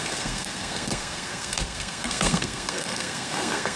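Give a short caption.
Plastic stretch wrap being cut and peeled off a cardboard box, crinkling, with sharp clicks and knocks as the cardboard box is handled and turned.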